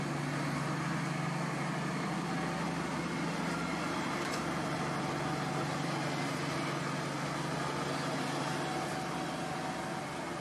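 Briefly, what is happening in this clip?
A DB class 218 diesel locomotive's MTU 12V 956 TB 11 V12 engine running steadily with the locomotive at a standstill.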